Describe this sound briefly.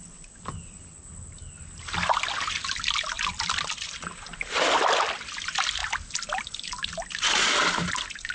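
Shallow creek water splashing and sloshing in irregular bursts as someone wades, scoops gravel by hand and dunks and works a wooden screen sifter, with water trickling back through the mesh.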